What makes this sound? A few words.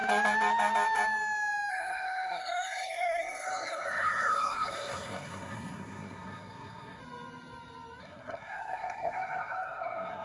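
siren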